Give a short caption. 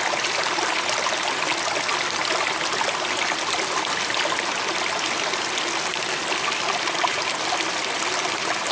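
Shallow riffle of the Nantahala River flowing over rocks close to the microphone: a steady rush of water with scattered small splashes and ticks.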